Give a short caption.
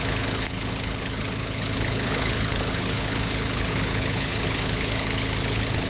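Drain jetter's small engine running steadily at a constant speed while the high-pressure hose is worked in the drain.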